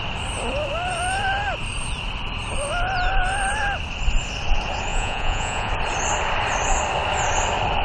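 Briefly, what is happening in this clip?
Outdoor bird ambience.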